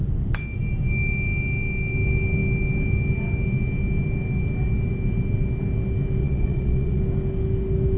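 A 384 Hz tuning fork struck about half a second in, with a sharp metallic tick and a high ringing overtone that fades, then a steady pure hum held over the mouth of a resonance tube. The hum swells louder near the end as the water level brings the air column in the tube to resonance.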